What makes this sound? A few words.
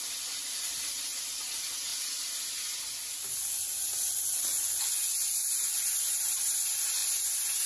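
sizzling food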